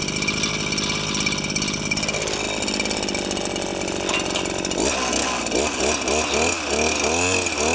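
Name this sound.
post hole digger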